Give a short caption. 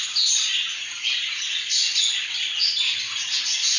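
Many budgerigars chattering and warbling at once, a dense, unbroken stream of overlapping chirps and squawks.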